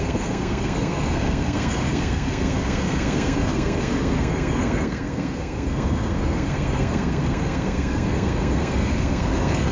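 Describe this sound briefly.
Empty coal hopper cars of a freight train rolling past.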